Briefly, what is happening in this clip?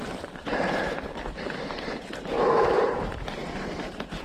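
Mountain bike ridden uphill on a dirt forest singletrack: tyres rolling over dirt and leaf litter.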